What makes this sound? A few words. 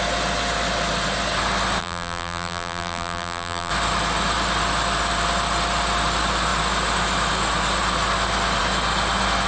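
crane truck engine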